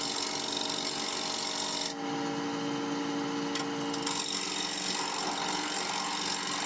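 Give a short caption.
Wood lathe running with a hand-held turning chisel cutting a spinning wooden spindle: a steady motor hum under a dense scraping hiss of the cut.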